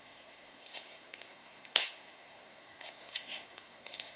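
Small hard clicks and taps of spinning-reel parts and tools being handled, with one sharp snap about two seconds in and clusters of lighter clicks around it.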